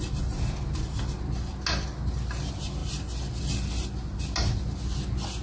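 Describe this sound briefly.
Kitchenware being handled on a counter.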